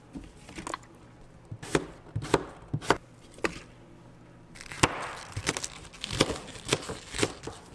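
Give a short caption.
A kitchen knife cutting an apple on a cutting board.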